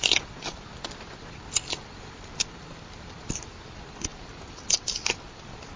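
Knife blade scraping and slicing the thick peel off a cassava (yuca) root: about ten short, crisp scrapes at irregular intervals.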